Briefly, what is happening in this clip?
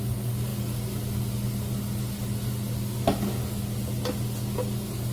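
Meat frying and sizzling in a pan on the stove, with a steady low hum underneath.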